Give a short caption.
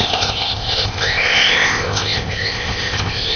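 Traxxas LaTrax Rally 1/18-scale electric RC car driving laps on pavement.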